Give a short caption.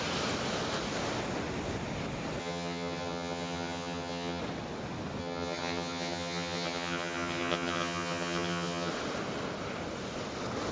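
Ocean surf washing on a beach, with wind buffeting the microphone in a steady, loud rush.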